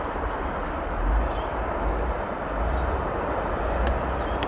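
A small bird repeating a short, high chirp that falls in pitch, every second or so, over a faint steady hiss and low rumble. Two faint ticks near the end.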